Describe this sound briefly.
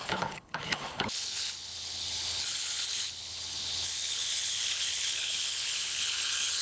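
Beverly throatless hand shear cutting stainless steel sheet into spatula blanks: an irregular run of crunching snips.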